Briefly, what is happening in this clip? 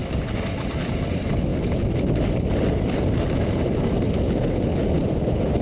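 Sled sliding down a groomed snow run: a steady low rumble of its runners over the snow mixed with wind buffeting the camera's microphone.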